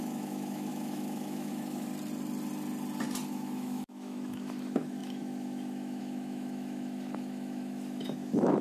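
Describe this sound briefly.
Steady electric hum of a hot-air heat gun's blower running while glue is softened.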